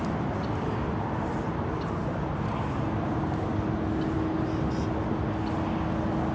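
Steady low rumble of outdoor background noise, with a steady hum joining about two and a half seconds in and faint ticks about once a second.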